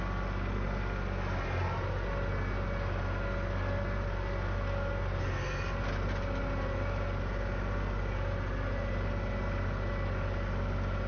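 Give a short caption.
New Holland TC33 compact tractor's diesel engine running at steady speed while the tractor drives across the field.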